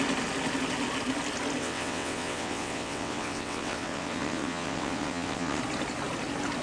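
Floodwater swishing and lapping as a small boat moves through it, a steady rush of moving water.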